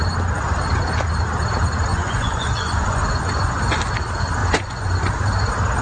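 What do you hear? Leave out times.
Hands sifting and breaking up loose potting soil and roots on a plastic tarp, with a few sharp clicks, over a steady low outdoor rumble. An insect chirps faintly in short, evenly spaced high pulses.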